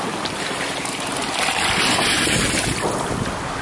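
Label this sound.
wind and water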